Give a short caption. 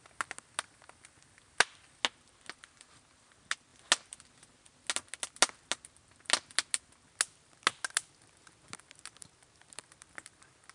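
Scattered sharp knocks and clicks of wooden stakes and logs being handled and lashed together for a log firewall.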